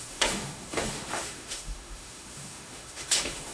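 A few short knocks and clatters, unevenly spaced, with the sharpest two near the end: someone moving about and handling things while fetching a watering can.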